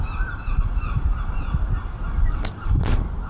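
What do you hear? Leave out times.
Wind buffeting the microphone in gusts, with birds calling over it in a steady run of short repeated notes.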